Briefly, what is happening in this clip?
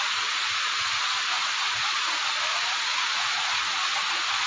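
Waterfall rushing in a steady, even hiss.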